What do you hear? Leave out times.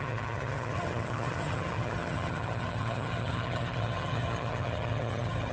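Crawler bulldozer's diesel engine running under load with a steady low drone.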